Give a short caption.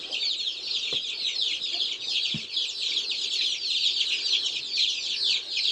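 A brood of chicks peeping without pause, many short, high, falling cheeps overlapping into a dense chorus.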